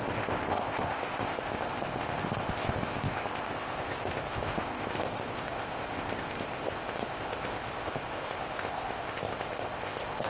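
Steady light rain falling, with scattered drops ticking sharply close by at irregular moments.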